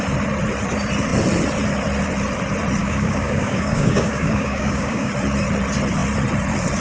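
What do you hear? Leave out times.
A steady mechanical hum with a whooshing noise underneath, like a motor running, with a couple of faint clicks.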